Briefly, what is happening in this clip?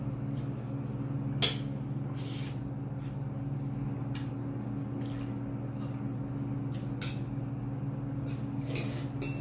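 Metal fork clinking and scraping against a plate while noodles are twirled and lifted: scattered light clicks.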